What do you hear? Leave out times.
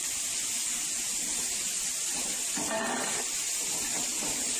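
Chana dal vadas deep-frying in a kadai of hot oil, giving a steady sizzle.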